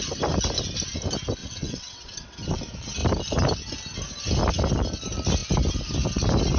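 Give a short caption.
Shell-disc wind chime clattering in a strong gusty wind, with heavy wind buffeting the microphone in uneven gusts.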